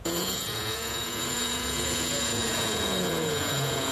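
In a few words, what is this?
die grinder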